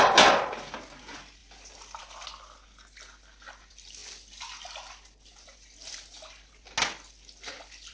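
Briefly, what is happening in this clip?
Dishes being washed at a kitchen sink.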